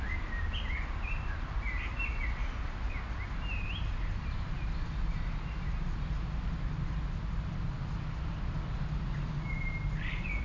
stereofeldaufnahmen im september 07 mittags
project: klang raum garten/ sound in public spaces - in & outdoor nearfield recordings